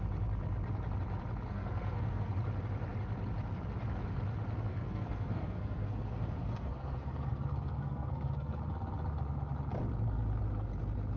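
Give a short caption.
Boat motor running steadily.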